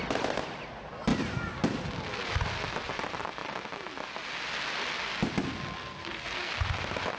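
Fireworks going off: a run of sharp bangs at uneven intervals, with a crackling hiss between them as glittering stars burst.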